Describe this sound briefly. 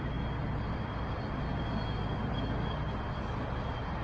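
Steady road traffic rumble from the surrounding streets and overpass.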